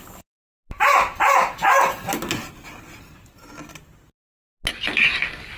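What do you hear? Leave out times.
A dog barking.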